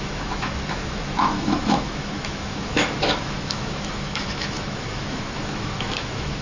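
A few small, sharp clicks and taps of 3D-printed plastic clock parts being handled and fitted together, the loudest about one and a half seconds in, over near-silent room tone.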